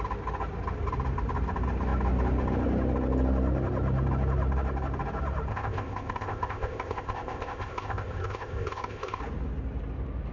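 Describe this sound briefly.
Car starter making a rapid "tec tec" clicking chatter as the engine is cranked but does not start, a starting problem.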